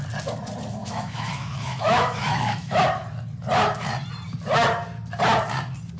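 A dog barking repeatedly, about once a second from two seconds in, over a steady low hum.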